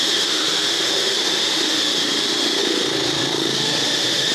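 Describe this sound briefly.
A steady, high-pitched drone of forest insects.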